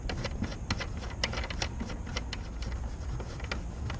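Irregular light clicks from a hand working behind the trunk trim to undo the rear tail light's plastic thumb nut, several clicks a second at uneven strength.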